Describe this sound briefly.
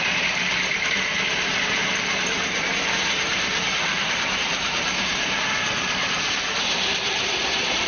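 Belt-driven sawmill saw cutting through a log: a steady, dense hiss.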